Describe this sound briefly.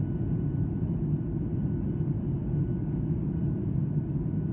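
Steady cabin noise of a Boeing 737 MAX 8 on its approach, heard from a window seat over the wing.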